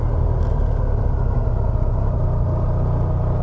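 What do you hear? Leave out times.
Honda Crosstourer's V4 engine running at low revs through its Leo Vince exhaust while the motorcycle descends hairpin bends.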